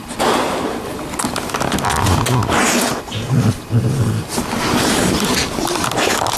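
A dog making low grumbling vocal sounds close to the microphone, a few of them about one and a half to three and a half seconds in, amid rustling of fur against the microphone.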